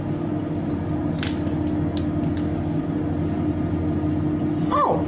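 A steady low electrical hum with a few faint clicks, and about five seconds in a cat gives one short meow that falls in pitch.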